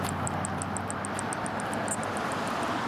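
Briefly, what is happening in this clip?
Katydid call.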